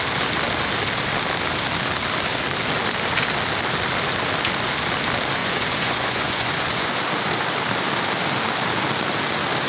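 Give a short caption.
Rain falling steadily, a dense even hiss with no letup.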